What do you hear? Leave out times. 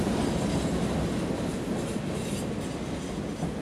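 Freight train cars rolling past close by.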